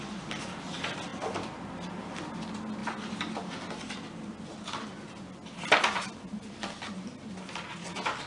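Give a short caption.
Paper pages of a handmade journal being turned by hand: scattered short rustles and flicks of paper.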